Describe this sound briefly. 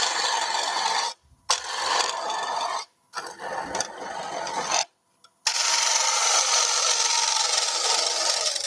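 Bowl gouge cutting the inside of a wooden bowl spinning on a lathe: a steady scraping hiss as the bevel-rubbing push cut hollows the bowl.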